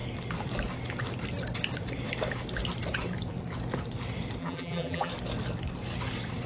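A spoon stirring a runny honey and lime marinade in a stainless steel bowl: wet sloshing with many small clicks of the spoon against the metal.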